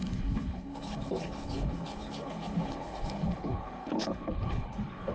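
Fillet knife slicing and scraping along a coral trout's bones on a boat's hatch lid, in many short strokes, with one louder scrape about three and a half seconds in.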